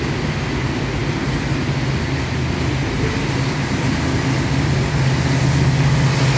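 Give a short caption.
Train with diesel locomotives passing by.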